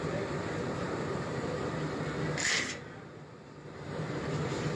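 Soap plodder running steadily, its motor drive giving a constant low hum and rumble as soap bars are extruded. About halfway through there is a short sharp scrape or hiss, after which the machine sound briefly drops lower.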